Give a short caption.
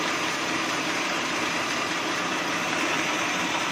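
Band sawmill running steadily, a continuous mechanical noise from the saw's drive and blade.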